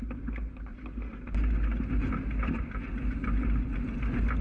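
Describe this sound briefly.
Strong wind buffeting a GoPro's microphone, over water rushing and splashing along a wooden Graduate sailing dinghy's hull as it drives through chop. Spray keeps striking the camera in many short hits.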